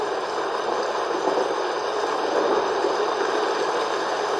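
Steady rushing noise of a storm, even throughout with no sharp cracks or thunderclaps.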